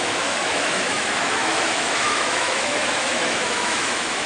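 Swimmers kicking along on kickboards in an indoor pool: steady splashing blended into the echoing hall noise of the pool, with faint voices.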